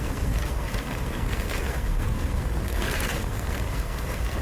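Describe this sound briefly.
Bicycle ride noise: a steady low rumble of wind and tyres on the microphone, with a few brief clicks.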